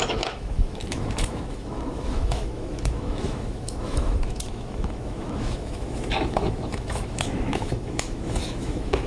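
LEGO Technic plastic parts being fitted together by hand: scattered small clicks and snaps as bushings and axles are pushed into a beam assembly, with a brief scraping rustle near the start and again near the end.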